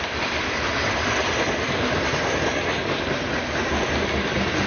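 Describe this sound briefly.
A freight train's boxcars and gondola rolling past close by: a steady rumble of steel wheels on rail, thick with rapid clicks as the wheels pass over the rail joints.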